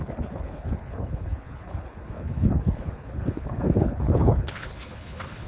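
Wind buffeting the microphone: low rumbling gusts that swell about two and a half seconds in and again just before the end, then drop away suddenly.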